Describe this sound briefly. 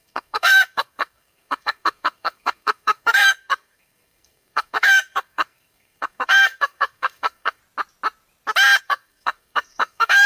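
Junglefowl hen calling.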